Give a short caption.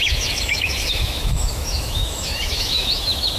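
Small birds chirping and trilling in many short, overlapping calls over a low rumble of wind or distant noise.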